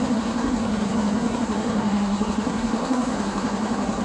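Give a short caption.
Engine of an old dump truck running steadily under way, heard from inside its cab.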